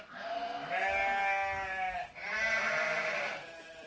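Sheep bleating: the end of one long bleat, then two more long bleats of about two seconds each, one straight after the other, before the sound cuts off abruptly.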